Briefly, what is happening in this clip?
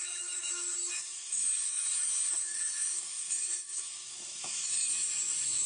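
Angle grinder with an abrasive disc grinding paint and rust off a metal vise body: a steady motor whine under a loud high grinding hiss, dipping briefly a few times as the disc eases off the work.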